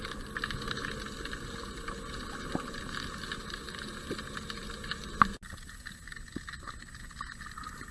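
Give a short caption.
Underwater sound picked up by a snorkeler's submerged camera: a steady wash of moving water with scattered clicks and knocks.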